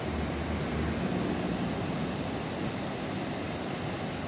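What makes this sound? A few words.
ocean surf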